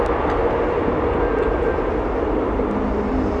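Steady rumble of distant motorway traffic, with a faint steady hum over it.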